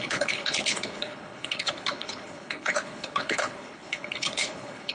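Keystrokes on a computer keyboard: short runs of typing with brief pauses between them, as shell commands are entered in a terminal.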